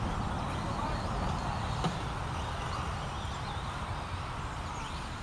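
Radio-controlled buggies and stadium trucks racing on a dirt track, their motors a faint high whine that rises and falls with throttle over a steady low rumble. A single click comes about one and a half seconds in.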